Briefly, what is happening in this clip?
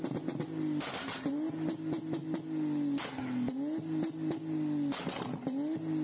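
Lexus IS200's 2.0-litre straight-six engine being blipped repeatedly through its exhaust.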